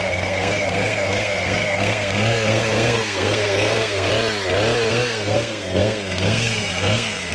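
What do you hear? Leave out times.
Two-stroke gas chainsaw cutting through a fallen aspen trunk, the engine speed sagging and rising as the chain bites into the wood.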